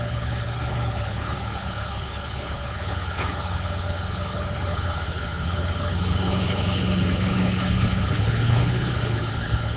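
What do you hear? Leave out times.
Steady low mechanical drone of a large engine.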